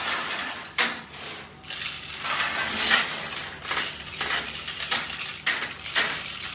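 Metallic clinking and rattling from a hoist chain and hook as a lifting sling is rigged on a heavy turned steel workpiece, with several sharper clanks through it.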